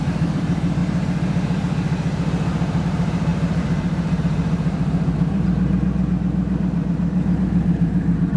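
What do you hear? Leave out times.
Ford SVT Lightning's supercharged 5.4-litre V8 idling steadily.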